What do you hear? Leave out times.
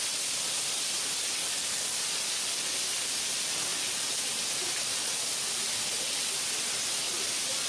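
Heavy rain falling steadily, an even hiss throughout.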